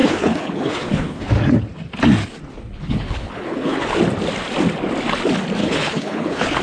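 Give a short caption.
Water splashing and sloshing with wind buffeting the microphone, as a seine net is hauled through shallow water.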